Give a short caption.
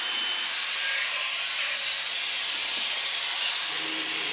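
Corded handheld power tool running continuously with a strong hiss, worked against the steel bed rail of a Ford F250 pickup to clean off rust.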